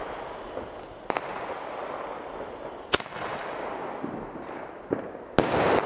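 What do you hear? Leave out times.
A single-shot bombette tube (Albert Glamour Shots, a category F2 consumer firework) firing.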